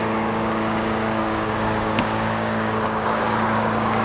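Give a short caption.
A steady motor hum with a few faint ticks scattered through it.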